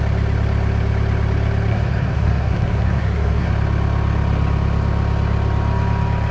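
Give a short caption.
John Deere 4044R compact tractor's four-cylinder diesel engine running steadily at low revs as its front loader lifts a box blade on a chain, with a couple of light clanks.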